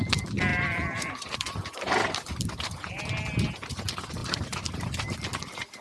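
Horses walking, their hooves and tack giving a run of short clicks, with two wavering bleats from a flock of sheep and goats, the first about a second in and the second around three seconds in.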